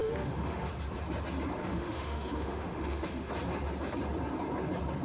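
Passenger train running along the track, heard from inside a carriage: a steady rumble and rattle with scattered clicks of the wheels over the rails.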